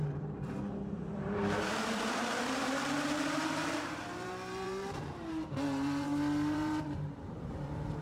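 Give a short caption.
Infiniti G37S's 3.7-litre V6 with long-tube headers and a custom 3-inch straight-pipe exhaust, heard from inside the cabin, pulling hard under acceleration. The revs climb in several long rises and fall back sharply between them.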